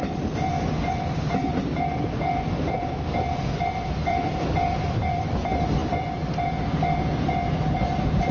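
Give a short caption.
Level-crossing warning bell ringing in a steady repeating pattern as a JR Kyushu 787 series electric train passes close by. The passing train's wheel and running noise.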